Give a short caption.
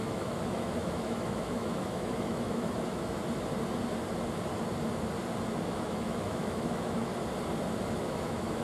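Shirasagi limited express electric train running through the station.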